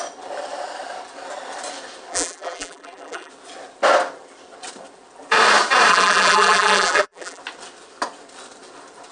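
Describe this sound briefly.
Hand rubbing and scraping strokes on the concrete edge of a basin being built.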